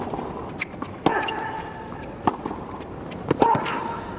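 Tennis rally on a hard court: racket strikes on the ball at a steady pace of about one every second and a quarter, with short high squeaks after some of the hits.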